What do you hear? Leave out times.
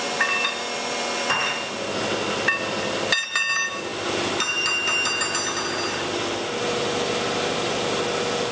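Steady hum of metal-forming factory machinery with a few sharp metal knocks.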